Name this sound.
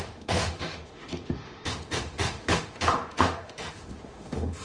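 knife chopping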